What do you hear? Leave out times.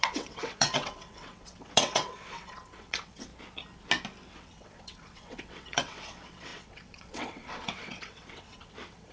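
Spoon clinking against a cereal bowl while eating from it, with chewing between strikes.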